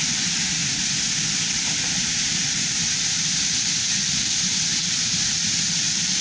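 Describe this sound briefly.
Waterfall pouring onto rock: a loud, steady, unbroken rush of water.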